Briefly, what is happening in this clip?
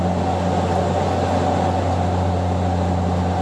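Steady drone of the Bombardier Dash 8 Q400's turboprop engines and propellers as heard inside the flight deck: an unbroken low hum under an even hiss of rushing air.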